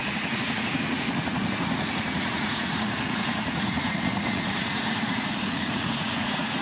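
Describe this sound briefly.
Mi-2 helicopter's twin turboshaft engines and main rotor running steadily on the ground, a high turbine whine over the beating of the rotor.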